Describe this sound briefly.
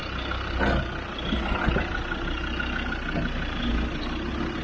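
Land Rover Discovery 2's TD5 five-cylinder turbodiesel running at low crawling speed off road, with a steady low rumble. Several short knocks come through it, from the tyres and running gear meeting rock.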